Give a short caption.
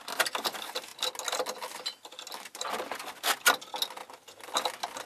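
Sheathed electrical cable being fed by hand through electrical boxes in open wall framing: irregular light scraping, rustling and small clicks.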